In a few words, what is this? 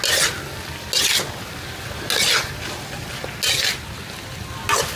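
wok stirring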